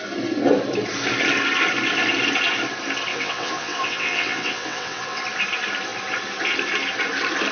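Toilet flushing: water rushing and swirling down the bowl, coming on suddenly and then running loud and steady.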